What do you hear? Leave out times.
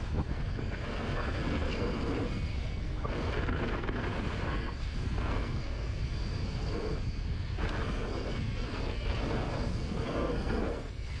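Mountain bike descending a gravel and dirt trail: steady wind rush on the action camera's microphone over rolling tyre rumble, with frequent short knocks and rattles as the bike goes over bumps.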